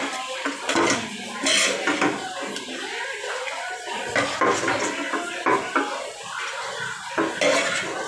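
Irregular clinks and knocks of a spoon and food pieces against a stainless steel pot and a plastic bowl, as cooked pork steak is moved from the bowl into the pot.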